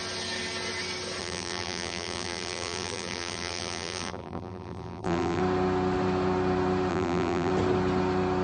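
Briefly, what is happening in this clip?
1940s Corley circle sawmill running, a steady drone from the mill's drive under the noise of the circular blade sawing pine.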